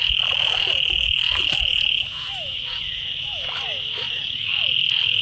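Frog chorus from rain-flooded ground: a loud, unbroken high-pitched trill that stops about two seconds in and starts again about four and a half seconds in, over short calls sliding down in pitch about twice a second. Now and then water splashes around a person wading.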